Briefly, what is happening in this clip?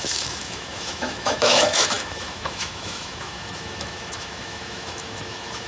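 Soft handling noises as raw beef liver skewers are laid into a non-stick air fryer basket.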